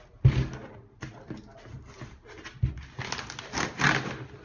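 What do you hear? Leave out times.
Brown packing tape being torn off a cardboard shipping box in rough ripping strips.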